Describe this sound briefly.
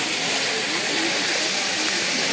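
Steady hiss of rushing water from the waterfall and stream.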